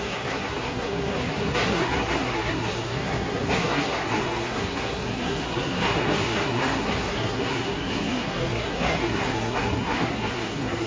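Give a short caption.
An R46 New York City subway train comes into the station, its wheels rumbling and clattering over the rails.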